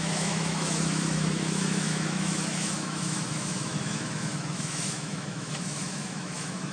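Steady outdoor ambience: a continuous low hum under a high hiss that swells and fades every second or so.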